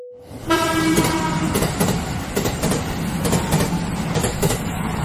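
A train running on rails: a steady rumble with wheels clicking over rail joints about twice a second, and a brief humming tone near the start.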